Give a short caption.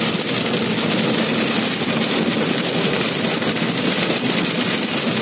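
Heavy rain on a car's windscreen and roof, mixed with tyres hissing on the wet road and the engine running, heard from inside the moving car. The noise is steady and even throughout.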